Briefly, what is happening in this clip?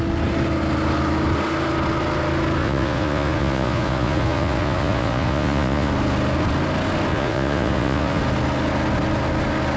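Engine of a ZIL-131 6x6 truck running steadily at low speed as the truck crawls through a muddy trial obstacle.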